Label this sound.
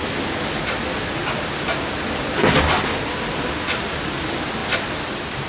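clock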